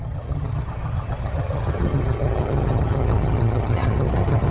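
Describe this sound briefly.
Diesel tractor engine running steadily as it pulls a steel-wheeled grain drill across a seedbed, growing louder and softer as the tractor comes near and moves off, with a few light clicks from the drill.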